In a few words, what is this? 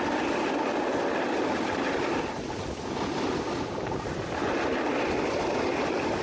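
skis on snow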